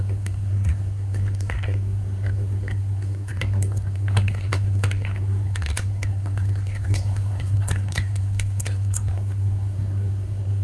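Maltese puppy chewing a crunchy biscuit treat: a run of small crisp crunches and mouth clicks, coming thicker in the second half. A steady low hum runs underneath.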